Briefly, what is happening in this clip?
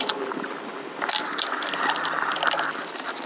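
Scattered small clicks and taps of a screwdriver and fingers working on a plastic compressor pressure switch, irregular and fairly quiet, with no motor running.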